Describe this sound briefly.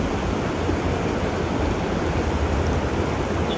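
Shallow river water rushing steadily over rocky riffles close to the microphone.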